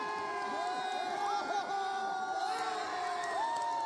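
Crowd of spectators cheering and shouting loudly, many voices overlapping in long held yells, as a tug-of-war pull ends with one team winning.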